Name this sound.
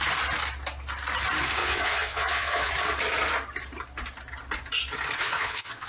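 plastic bag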